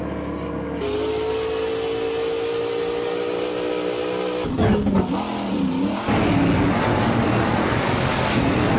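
Supercharged V8 engine of a racing jet boat running at high revs. Its steady high note dips and climbs back about halfway through, then turns louder and rougher for the last few seconds.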